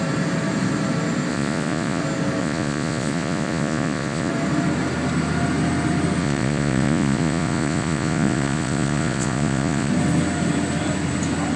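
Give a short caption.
Car ferry's engines running steadily as the vessel pulls away from the pier, a constant machinery hum with several steady tones.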